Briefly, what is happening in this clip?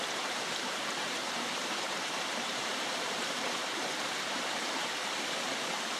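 Small woodland brook spilling over a low log-and-stone step into a rocky run: a steady, even rush and splash of water.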